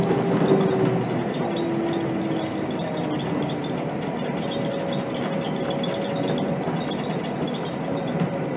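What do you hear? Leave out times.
Scania K270 city bus heard from the driver's cab while driving: the diesel engine and driveline running steadily, with constant rattling and clicking from the cab fittings.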